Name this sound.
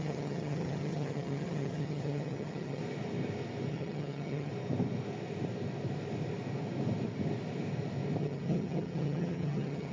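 ship machinery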